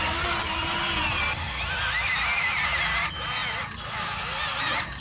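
Small electric motor and gearbox of a remote-control toy truck whining as it drives, its pitch wavering with speed and load.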